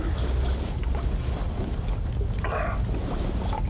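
Sipping and swallowing a drink from a mug, with one louder slurp a little under three seconds in, over a low steady rumble.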